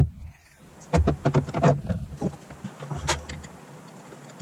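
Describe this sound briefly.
Hand work on a car's gear shifter mount in the transmission tunnel.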